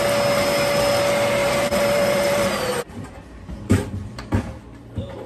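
Dyson vacuum's motor running steadily with a constant whine, pulling air and dust hard through the hose and a cyclone dust separator on a bucket. About two and a half seconds in it is switched off: the whine sags in pitch and stops. A few knocks follow.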